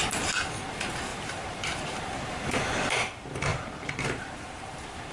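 Small sharp plastic clicks and taps, irregularly spaced, as a screwdriver pries at the clips of a quartz clock movement's black plastic case; the loudest click comes about three seconds in.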